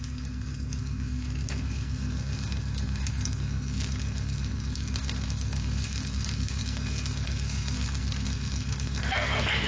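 Sausages sizzling in a frying pan, with a steady hiss peppered with small pops and crackles over a low steady hum. The sizzle stops shortly before the end.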